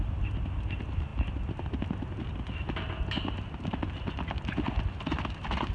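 Hoofbeats of two horses running loose, an uneven patter of many dull thuds.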